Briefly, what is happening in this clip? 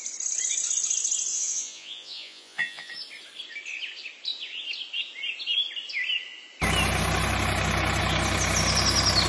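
Birds chirping over a quiet background.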